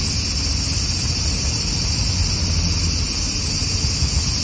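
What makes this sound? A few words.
cicadas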